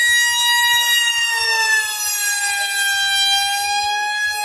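Radio-controlled model airplane's motor and propeller whining in flight overhead, a steady high whine that slowly falls in pitch.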